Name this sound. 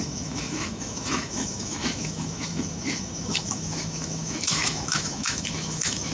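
panipuri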